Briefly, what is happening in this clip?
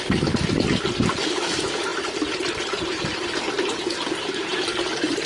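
Water pouring steadily from a plastic bottle into a plastic tub of paddy rice seed and splashing over the grain, to soak the seed before sowing. A few short knocks come through the pour.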